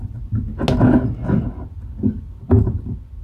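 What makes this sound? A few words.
vice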